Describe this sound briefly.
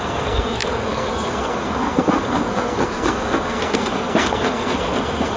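Honeybee colony buzzing steadily from an opened hive. A few light clicks and knocks stand out briefly above the hum.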